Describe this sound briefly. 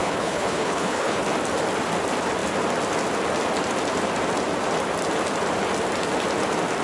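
Steady rain falling, a dense even hiss flecked with the ticks of many small drops.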